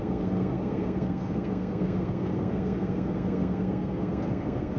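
Airbus A320-216 cabin noise on approach, heard at a window seat by the wing: a steady rush of airflow with the CFM56 turbofan's constant low hum underneath.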